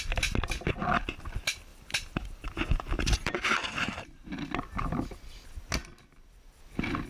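Irregular sharp knocks, scuffs and rustling from moving on foot through brush on a rough slope while holding the camera in hand, with handling bumps against the paintball marker. It goes quiet for a moment near the end.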